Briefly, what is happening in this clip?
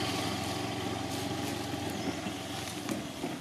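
A motor vehicle engine passing by.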